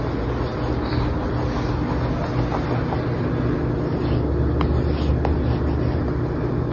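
Charcoal scratching across drawing paper and fingers rubbing the strokes to smudge them, faint, over a low steady hum, with two light ticks about four and a half seconds in.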